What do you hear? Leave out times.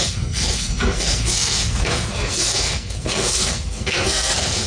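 Household items being handled while dusting a room: irregular rustling and scraping as things on a shelf are moved and set down.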